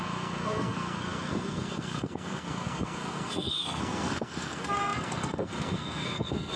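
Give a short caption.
Motorcycle running steadily along a road, engine hum mixed with wind and traffic noise.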